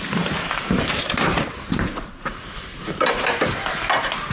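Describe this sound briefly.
Metal hand tools clinking and knocking at irregular intervals as wrenches and sockets are picked up, set down on a concrete floor and fitted to the minibike's rear axle nut while the rear wheel is being tightened.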